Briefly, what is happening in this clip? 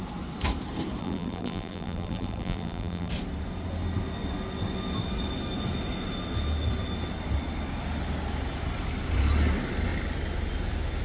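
Low running hum of Croydon trams at street-level stops, mixed with city traffic and buses.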